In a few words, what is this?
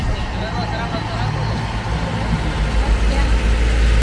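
vehicle engine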